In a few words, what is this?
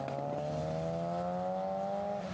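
race car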